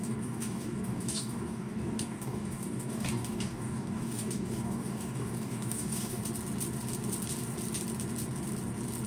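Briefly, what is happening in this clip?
A steady low hum, with a few short clicks of a spatula against the wok of simmering beef and radish broth.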